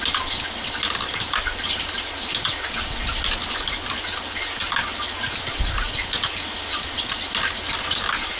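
Computer mouse clicks and keyboard key presses, irregular and a few a second, over a steady hiss.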